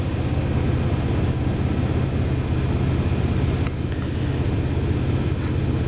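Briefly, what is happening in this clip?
A steady, low engine rumble, a diesel or car engine running at a constant idle-like pace with no change in pitch.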